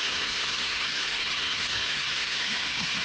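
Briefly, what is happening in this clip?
Pork and vegetables stir-frying in sauce in a frying pan, stirred and tossed with a wooden spatula. A few light clicks come first.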